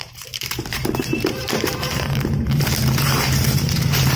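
Clear plastic shrink-wrap being peeled and pulled off a new phone box, crinkling with many small crackles and snaps as the factory seal comes away. A steady low hum runs underneath.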